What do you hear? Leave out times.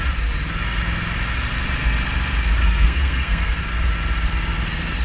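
The 2015 Ducati Multistrada's twin-cylinder engine running at low town speed, heard from on the bike.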